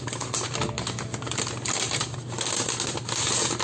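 Paper crinkling and rustling as a stack of die-cut paper pieces is slid out of a translucent paper sleeve: a dense run of small crisp crackles and clicks, loudest about halfway through and again in the last second.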